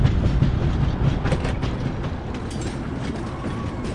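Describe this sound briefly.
Freight train wagons rolling along the track: a low rumble with repeated sharp metallic clanks and creaks.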